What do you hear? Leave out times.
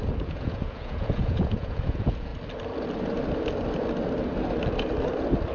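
Ride noise of a Pars Yimi S600 three-wheeled electric scooter: a steady low hum and rumble of the wheels on the street, with a few sharp jolts and wind on the microphone.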